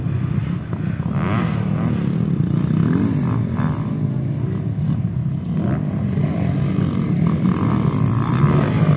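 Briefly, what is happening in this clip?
Motocross dirt bike engines racing, revving up and dropping off as the bikes pass, over a steady low rumble of engines.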